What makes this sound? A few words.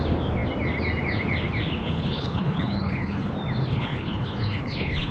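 bird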